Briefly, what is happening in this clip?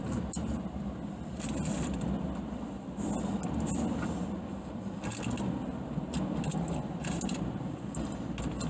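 A person chewing a big bite of burger, with scattered soft clicks and crinkles from the mouth and from handling the burger, over a low hum.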